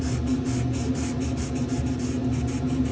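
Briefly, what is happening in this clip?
Marker tip scratching across sketchbook paper in short strokes, quickening into rapid back-and-forth strokes while a dark area is filled in.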